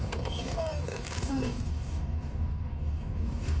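Steady low rumble of a car heard from inside its cabin, with faint voices talking over it in the first couple of seconds.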